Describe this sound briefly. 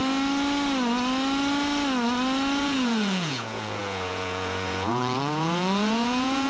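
Chung Yang 26cc two-stroke gas engine of a 1/5-scale RC car, idling and being revved repeatedly.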